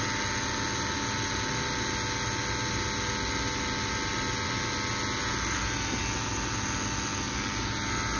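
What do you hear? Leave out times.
Rotary tattoo machine running steadily with a constant electric hum as the needle works ink into the skin.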